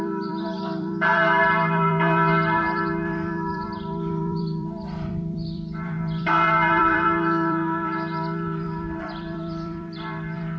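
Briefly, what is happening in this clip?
Full peal of four church bells tuned e', g', a', c'' dying away.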